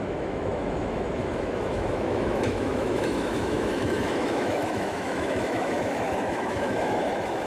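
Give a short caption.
ЭД4М electric multiple unit passing close by at speed: a steady, loud noise of wheels running on the rails, with a faint high tone held over it.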